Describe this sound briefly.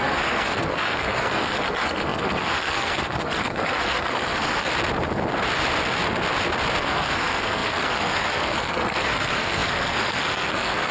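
Loud, steady wind rush on the onboard GoPro of a Hobbyking Bixler RC plane in flight, mixed with the plane's electric motor and propeller.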